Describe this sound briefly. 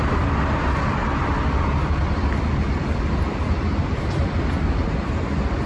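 City road traffic noise.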